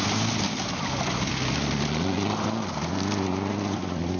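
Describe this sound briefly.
Rally car engines at high revs on a loose dirt stage, pitch climbing and dropping through gear changes over three separate passes, the first from an Opel Astra rally car.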